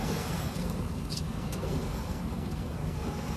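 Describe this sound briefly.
A small motor pilot boat under way: its engine drones steadily underneath while water rushes along the hull.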